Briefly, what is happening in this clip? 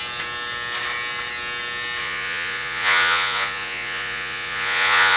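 Corded electric hair clippers fitted with a number 4 guard, buzzing steadily. The sound swells louder and rougher each time the blades pass through the hair to shave the head, several times in a row.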